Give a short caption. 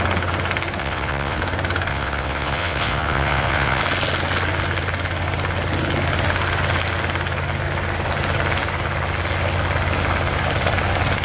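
Airbus AS350B3 single-engine turboshaft helicopter coming in to land, its main rotor beating steadily under the engine's noise.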